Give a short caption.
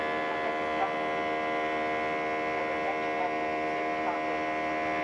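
Cabin noise inside an Airbus A320 climbing after takeoff: a steady engine drone with several fixed tones held over a low rush of air.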